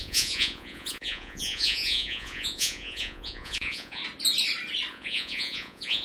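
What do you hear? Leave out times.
A room full of small pet parrots, budgies, lovebirds and other small parakeets, chirping and calling over one another in a continuous stream of short, high calls.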